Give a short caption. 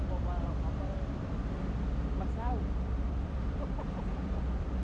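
Steady low rumble of ship engines, a constant drone that holds the same pitch throughout.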